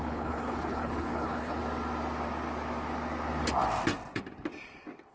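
Outdoor central air conditioner condenser unit running, its compressor and fan giving a steady electrical hum with a thin whine. About three and a half seconds in come a few clicks and knocks, and the hum cuts off and dies away as the unit stops.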